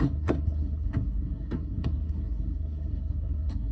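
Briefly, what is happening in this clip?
Toyota Hilux rally-raid car's engine idling with a steady low rumble, overlaid by a run of sharp clicks and clunks from the cockpit lever and switches being worked.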